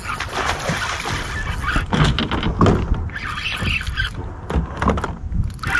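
Irregular knocks and handling noise in a small jon boat over a low rumble, the loudest knock about two and a half seconds in, while a hooked bass is being fought.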